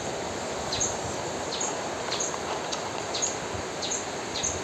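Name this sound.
outdoor ambience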